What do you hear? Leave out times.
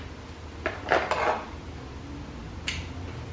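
Clothes being handled off a hanger: several short hard clacks of the hanger, mixed with rustling of fabric and the paper shopping bag.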